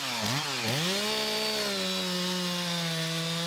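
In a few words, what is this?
chainsaw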